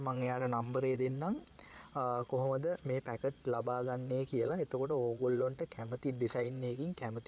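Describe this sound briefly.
A voice narrating in Sinhala, with brief pauses, over a steady faint high-pitched whine.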